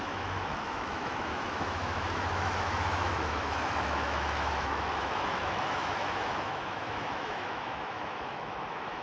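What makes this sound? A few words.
road traffic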